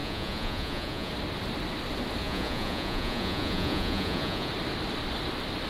梅石村, Nangan Township - sound of the waves
sound of the waves, small village
福建省 (Fujian), Mainland - Taiwan Border